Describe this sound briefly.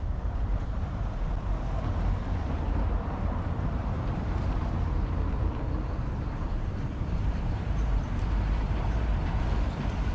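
Street traffic: a steady low rumble of motor vehicles on a city street.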